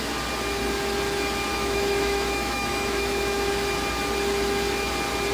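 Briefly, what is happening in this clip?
CNC router spindle running steadily with a constant high whine, over the even air rush of dust collection drawn through the hose and dust shoe.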